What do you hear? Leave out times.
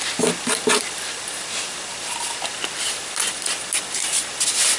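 Scattered light clicks, taps and rustles of paint supplies being handled on a craft desk.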